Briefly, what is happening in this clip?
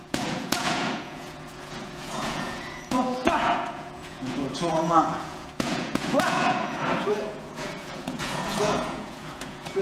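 Boxing gloves punching focus mitts: a run of sharp slaps at uneven intervals, some in quick pairs, with a coach's voice calling between them.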